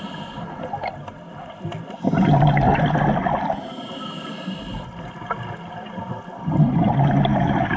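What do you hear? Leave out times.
Scuba diver breathing through a regulator underwater: a hissing inhale.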